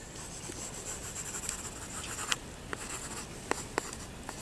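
Stylus scratching across the screen of a handheld delivery scanner as a signature is written, with a few faint ticks.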